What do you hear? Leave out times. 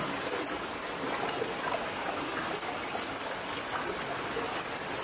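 Shallow river running over rocks and gravel riffles: a steady rush of flowing water.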